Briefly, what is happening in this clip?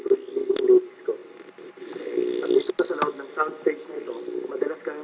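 Speech from an old film soundtrack, thin and muffled, with scattered crackles and clicks.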